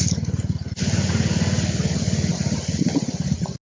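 An engine running steadily, a fast even low pulsing with a hiss over it. The sound changes abruptly about a second in and cuts out briefly near the end.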